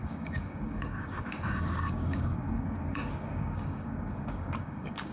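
Knife and fork cutting a piece of cooked chicken on a plate: faint scraping with a few light clinks of metal against the plate, the sharpest about three seconds in.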